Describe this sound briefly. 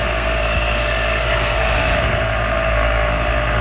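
Steady hum of a small electric motor running, slowly getting a little louder, with a few light knocks.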